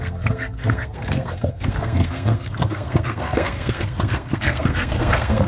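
Dog giving repeated low, pig-like grunts while being scrubbed in a tub of soapy water.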